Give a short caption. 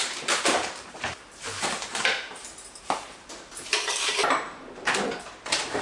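Kitchenware and packaging being handled while unpacking a cardboard box and stacking things onto cupboard shelves: irregular clinks, knocks and rustles.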